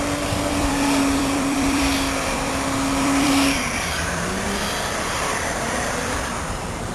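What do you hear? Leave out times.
A car engine revving again and again, each rev swelling up in pitch and falling back.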